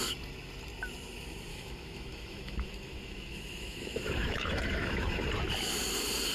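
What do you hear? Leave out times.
Scuba diver breathing through a regulator underwater.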